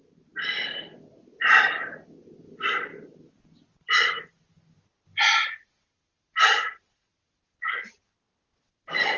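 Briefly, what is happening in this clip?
A man breathing out in short, sharp breaths, about a dozen evenly spaced ones, roughly one per rep of a kettlebell clean and press.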